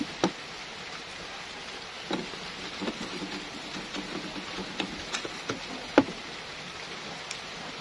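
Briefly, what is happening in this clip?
Hand screwdriver turning the screws of a Bluetooth speaker's control panel.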